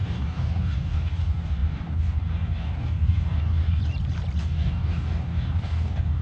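Water lapping against a plastic kayak hull over a steady low rumble, with faint scattered ticks.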